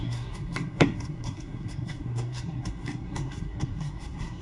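Wooden masher pounding and mashing boiled chana dal and potato in a pot: a quick run of soft knocks and squishes, with one louder knock about a second in.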